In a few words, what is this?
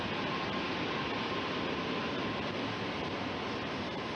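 train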